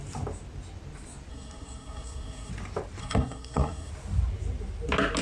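Hands rubbing and handling a curly wig on a mannequin head, with a scratchy rustle throughout. A few sharp soft knocks come about three seconds in and again near the end.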